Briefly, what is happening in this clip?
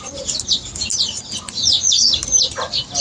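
Birds chirping in quick, constant high twitters, with the crackle and rustle of banana leaf and ribbon being folded by hand and a few sharper knocks.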